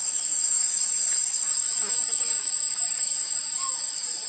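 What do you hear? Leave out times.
Steady chorus of insects.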